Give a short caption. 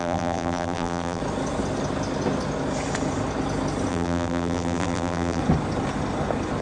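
Steady hum of a vehicle standing with its engine or equipment running, carrying a couple of steady pitched tones, with a few light clicks.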